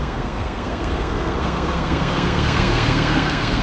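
City street traffic: a steady background of traffic noise, with a vehicle passing and growing louder about two and a half seconds in.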